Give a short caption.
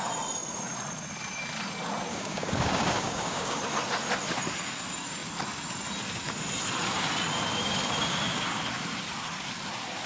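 Military helicopter running, with rotor and engine noise and a thin high whine throughout.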